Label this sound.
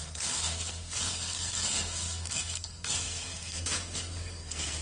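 knocking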